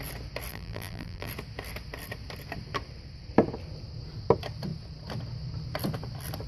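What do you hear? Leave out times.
Hand ratchet clicking in short runs as the thermostat housing bolts are turned.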